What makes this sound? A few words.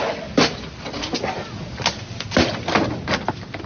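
knocks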